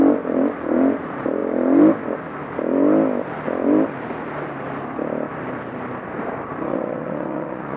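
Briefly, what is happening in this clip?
Single-cylinder four-stroke dirt bike engine under way, the throttle opened and closed in repeated surges.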